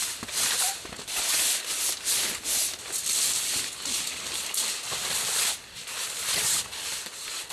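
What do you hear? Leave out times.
Tent fabric rustling and rubbing in irregular bursts as solid wall panels are fitted over the tent's mesh windows, with gusty wind and rain on the tent.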